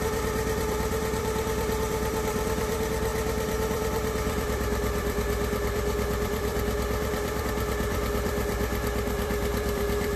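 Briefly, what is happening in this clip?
A John Deere tractor engine runs steadily, driving an M&W FR-1000 hydraulic PTO dynamometer through its PTO shaft while the dyno's load handwheel is turned.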